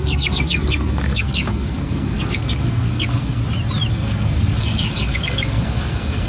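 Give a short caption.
Hens clucking and chirping in short high calls, several little clusters of them, over a steady low background rumble.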